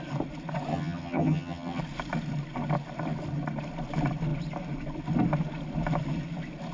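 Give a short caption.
Outrigger canoe running through the water under paddle power: a steady low rush of water along the hull, broken by repeated splashes and knocks of paddle blades catching the water.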